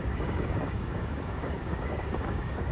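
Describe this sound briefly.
Heavy wind buffeting on a phone's built-in microphone while riding a motorcycle, with a steady engine and road rumble underneath. A faint high whine that wavers slightly in pitch runs through most of it.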